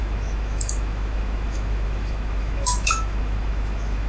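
A few faint computer mouse clicks, one about a second in and two close together near the end, over a low steady electrical hum.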